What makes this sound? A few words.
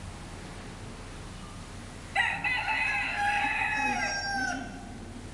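rooster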